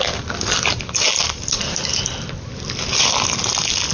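Footsteps crunching on dry fallen leaves, with a short loud hiss about a second in and a fainter hiss near the end.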